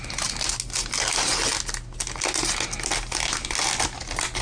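Plastic cello-pack wrapper of a Panini Prizm football card pack being torn open and peeled back by hand: an irregular run of crinkling and crackling.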